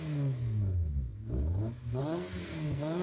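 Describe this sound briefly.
Toyota Vios four-cylinder engine free-revved in park through an aftermarket cat-back exhaust with dual tips.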